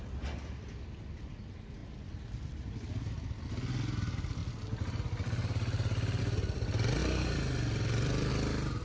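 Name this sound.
motorcycle engine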